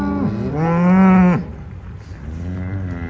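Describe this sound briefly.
Hereford cattle mooing: several long moos from the herd.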